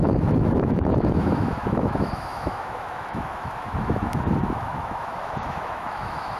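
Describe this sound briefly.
Wind buffeting the camera microphone in low, rumbling gusts over a steady hiss.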